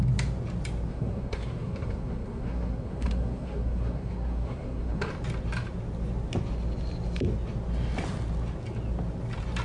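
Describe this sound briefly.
Scattered clicks and light knocks of plastic parts being handled while a ring light and its phone-holder clamp are adjusted.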